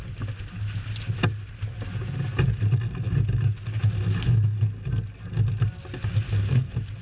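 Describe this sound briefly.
Strong wind buffeting the microphone in gusts over the rush of water along the hull of a sailboat under sail in a fresh breeze.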